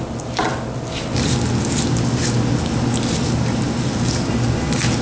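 Chef's knife chopping raw beef rib meat on a wooden cutting board: faint, irregular knocks of the blade against the board, with soft squishing of the meat.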